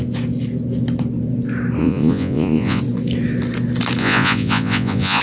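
A 1990 Donruss wax pack's waxed-paper wrapper being torn open and crinkled by hand: a quick run of papery crackles starting about four seconds in. Before that there is only a faint steady hum.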